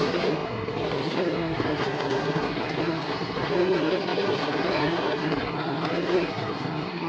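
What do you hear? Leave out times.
Modified ride-on lawn tractor's engine running as it drives, its pitch wandering.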